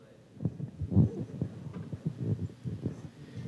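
Handling noise on a handheld microphone as it is passed from one person to another: after a moment of near silence, a string of irregular low thumps and rustles.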